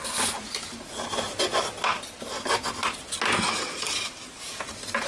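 Kraft cardstock strip being folded and creased into a U, fingers and a bone folder rubbing along the fold: soft paper rustling and rubbing with a few sharp clicks of the card.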